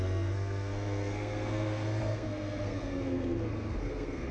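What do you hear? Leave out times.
A small vehicle engine running under way. Its pitch holds steady.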